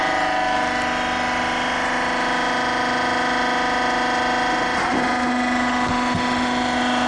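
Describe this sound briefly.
Hydraulic log splitter running with a steady whine from its motor and pump, while the ram forces logs against the splitting wedge.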